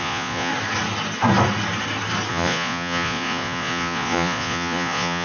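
Chicken and sliced vegetables sizzling in sauce in a nonstick frying pan, with a steady hiss, while a silicone spatula stirs them and scrapes the pan a couple of times.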